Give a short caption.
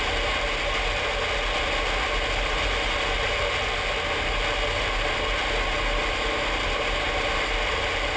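Dual-sport motorcycle engine running steadily at road speed, with wind rushing over the helmet-mounted microphone.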